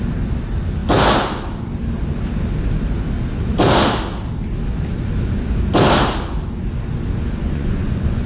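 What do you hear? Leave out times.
Shots from a VR80 semi-automatic 12-gauge shotgun echoing off the booth's metal walls.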